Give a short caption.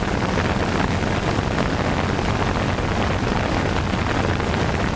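Quadcopter drone's motors and propellers buzzing steadily in flight: an unbroken low hum with a higher overtone over a rushing hiss.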